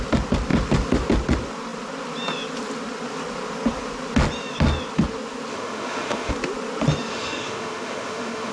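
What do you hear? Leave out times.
Honeybee swarm buzzing steadily around a nuc box held up into the tree.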